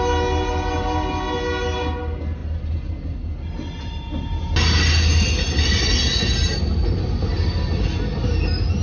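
Norfolk Southern diesel freight locomotive's multi-chime horn sounding one held chord that stops about one and a half seconds in. After a sudden change about four and a half seconds in, freight cars roll past with a steady rumble, and faint wheel squeal is heard near the end.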